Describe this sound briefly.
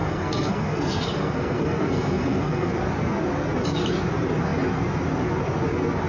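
A metal ladle clinking against porcelain bowls as broth is ladled in: a few light clinks, singly and in pairs. Under them runs a steady kitchen din.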